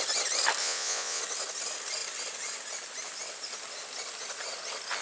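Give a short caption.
Tamiya Grasshopper electric RC buggy running laps over loose gravel.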